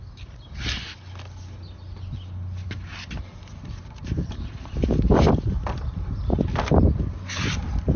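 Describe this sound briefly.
Irregular thumps and rubbing noises close to the microphone as a hand handles a heavy cocobolo wood slab.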